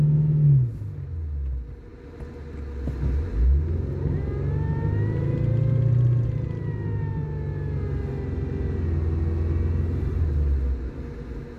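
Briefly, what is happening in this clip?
Lada Niva's four-cylinder engine pulling at high, steady revs.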